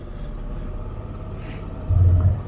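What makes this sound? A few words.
motorcycle engine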